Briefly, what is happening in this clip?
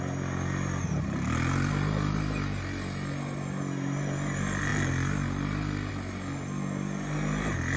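650 cc quad bike engine revving hard as the bike spins in tight circles on loose dirt.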